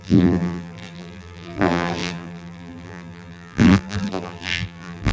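Firecrackers going off on the street: a few separate bangs, the loudest a sharp crack about three and a half seconds in, with another short crack near the end.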